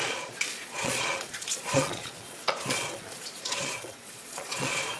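Lathe chuck on a newly made steel back plate being screwed by hand onto the 1-5/8-inch threaded spindle of a South Bend 11 lathe, a test fit of the freshly cut threads. The metal threads rasp faintly with each turn, about once a second, with a few light clicks.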